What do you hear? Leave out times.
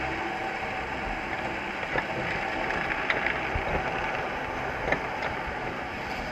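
Underwater sound inside a crab trap: irregular clicks, crackles and scrapes as Dungeness crabs clamber over the wire mesh, the bait bag and each other.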